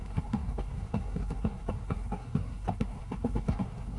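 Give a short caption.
Thick sweet-and-sour pork sauce simmering in a frying pan, bubbling and popping steadily in quick succession.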